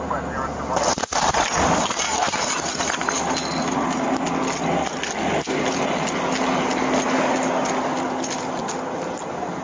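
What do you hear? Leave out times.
A house exploding close by.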